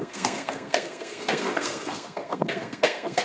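Hurried footsteps along a corridor with irregular knocks and bumps of a hand-held camera being jostled, and short snatches of voice.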